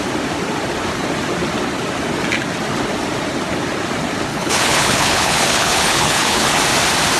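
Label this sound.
stream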